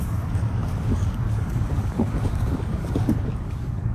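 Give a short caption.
Wind noise on the microphone: a low, steady rumble.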